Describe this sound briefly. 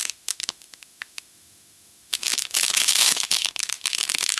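Thin foil wrapper being peeled and torn off a plastic surprise egg.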